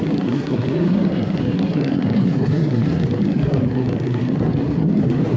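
Wind buffeting the camera microphone: a steady, loud, fluttering low rumble.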